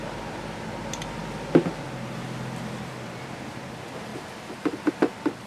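A steady low hum with a single knock about one and a half seconds in, then a quick run of soft pats near the end as hands press dry seasoning onto whole fish in a metal baking tray.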